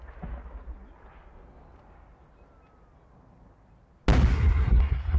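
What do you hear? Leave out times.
A low rumble fades away.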